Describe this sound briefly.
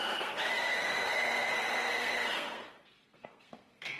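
Hand-held stick blender with a chopper-bowl attachment chopping salsa.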